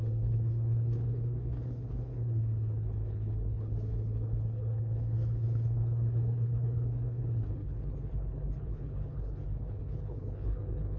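Inside the cabin of a 2020 Ford Explorer ST on the road: a steady low drone of engine and road noise. A deep hum in it drops away about seven seconds in.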